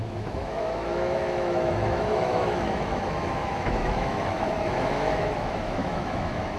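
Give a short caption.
Wartburg's two-stroke engine running, the exhaust smoking heavily.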